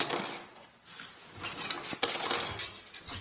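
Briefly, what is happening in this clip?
Thin sheet metal being worked by hand: a file scraping along its cut edge, and the sheet clattering and knocking against the bench in irregular bursts.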